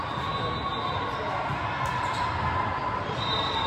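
Steady hubbub of an indoor sports hall: crowd chatter and movement echoing in a large room, with no single sound standing out.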